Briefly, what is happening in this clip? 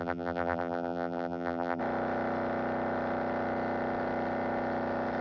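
Inboard engine of a small open speedboat running steadily under way, a constant drone.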